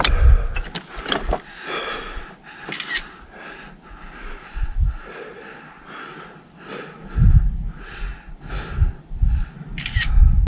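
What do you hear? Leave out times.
Wind buffeting the camera's microphone in gusts, with a few faint clicks and handling scuffs in between.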